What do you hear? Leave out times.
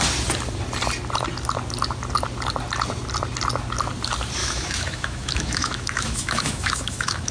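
A cat lapping water from a drinking glass.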